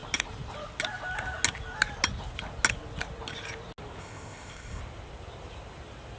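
Metal spoon clinking against a ceramic bowl while stirring chili dipping sauce: a quick, uneven run of sharp clinks over about three seconds, stopping about three and a half seconds in.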